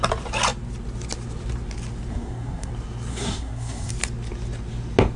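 Trading cards being handled and a card slid into a plastic toploader: faint clicks, rustles and scrapes over a low steady hum, then a sharp knock near the end.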